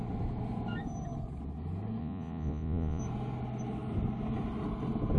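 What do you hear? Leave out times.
Komatsu D41P crawler bulldozer's diesel engine running steadily as the machine travels.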